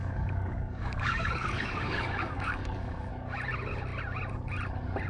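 Party boat's engine running with a steady low hum.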